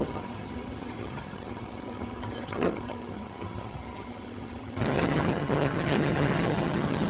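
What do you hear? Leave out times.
Diesel earthmoving machinery at work.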